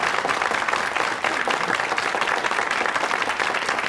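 Studio audience applauding: many people clapping steadily together.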